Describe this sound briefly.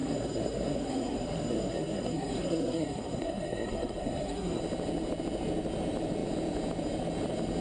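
Helicopter engine and rotor running steadily and loudly, heard close up.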